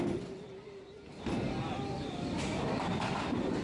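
Bowling ball thudding down onto the wooden lane just after release, then a steady rumble as it rolls down the lane.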